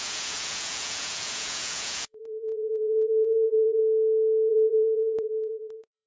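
Analog television static hiss from an untuned set for about two seconds, cutting off abruptly, followed by a steady single-pitch test-card tone that fades in and holds, with one brief click shortly before it stops.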